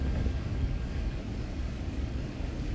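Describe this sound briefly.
Steady low rumble of a Boeing C-17 Globemaster III's four turbofan engines and airframe noise inside the cockpit on the ground.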